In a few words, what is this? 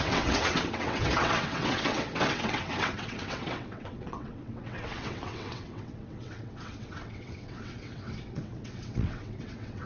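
plastic eggs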